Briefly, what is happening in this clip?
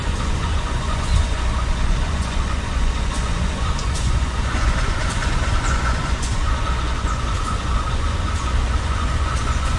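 An approaching train hauled by a diesel locomotive, heard at a distance as a low engine rumble that grows steadily louder.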